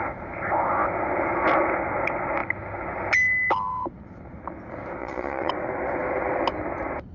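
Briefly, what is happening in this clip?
Tecsun H-501x shortwave receiver in upper-sideband mode giving steady band noise as it is tuned up past 14.9 MHz, with a few short whistles and clicks as it passes signals.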